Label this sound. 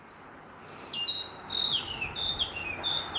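narcissus flycatcher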